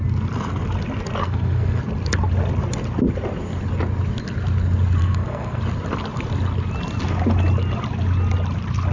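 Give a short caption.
A low, uneven rumble with faint short chirps scattered through it, and two sharp knocks.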